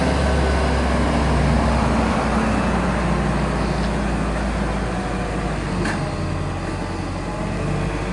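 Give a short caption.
Diesel engine of a telehandler running steadily with a deep hum.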